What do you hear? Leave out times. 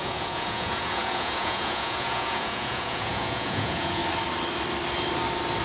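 Small RC helicopter's motor and rotor blades spooling up with a rising whine.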